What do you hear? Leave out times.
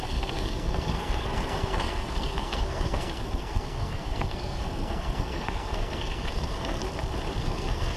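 Wind buffeting the microphone of a bicycle ridden fast over a dirt forest track, with a steady low rumble from the tyres and scattered small rattles from the bike over the rough surface.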